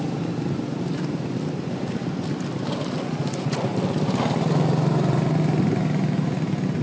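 An engine running steadily with a low hum, growing louder about four seconds in.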